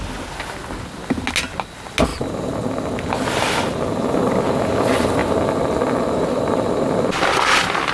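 A long-nosed lighter clicks a few times to light a small gas canister stove. The burner then catches and runs with a steady rushing hiss.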